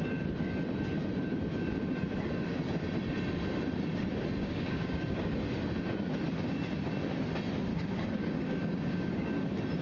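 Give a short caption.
Freight cars of a BNSF manifest train rolling steadily past: the rumble and clickety-clack of steel wheels on the rail joints, continuous and loud, with a faint steady high tone above it.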